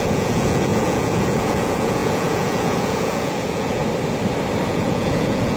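Low ocean surf breaking and washing up a sandy beach: a steady rush of water that swells a little about half a second in.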